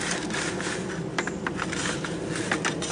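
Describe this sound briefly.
Hand stirring dry granular fertilizer, a mix of organic fertilizer, Epsom salt and azomite rock dust, in a plastic bucket: gritty scraping and crunching with irregular clicks. A steady low hum runs underneath.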